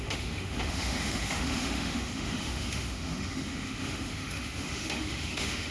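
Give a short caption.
Passenger coaches rolling past close by with a steady rumble, their wheels clicking in pairs over rail joints.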